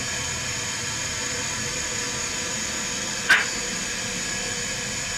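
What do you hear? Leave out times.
Steady hiss of air inside a hyperbaric diving chamber under pressure.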